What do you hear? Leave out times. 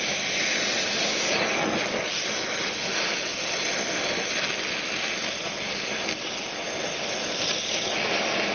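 Oxy-fuel torch flame hissing steadily as it heats a steam engine crankshaft's crank web to melt the old babbitt out.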